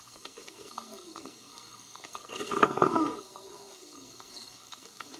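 Water running faintly, as into a filling washtub, with one short wavering whine about two and a half seconds in.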